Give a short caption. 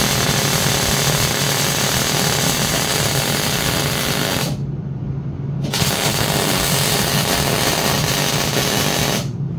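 MIG welder arc crackling steadily while running seam welds on steel plates, in three runs.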